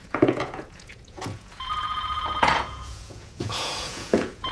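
A telephone ringing with a trilling ring, once about two seconds in and again near the end, each ring about a second long. Short kitchen knocks and clatter fall between the rings.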